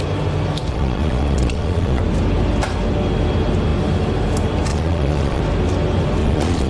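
Loud, steady mechanical drone with scattered light clicks.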